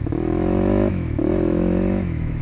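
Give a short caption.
Off-road dirt bike engine riding a single-track trail, its pitch rising and falling again and again as the rider works the throttle, with clatter from the bike over rough ground.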